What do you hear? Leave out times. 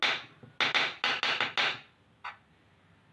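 Kitchen knife chopping Dove soap shavings on a hard tabletop: sharp knocks of the blade against the surface.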